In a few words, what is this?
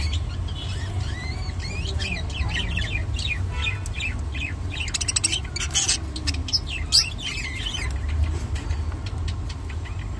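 budgerigar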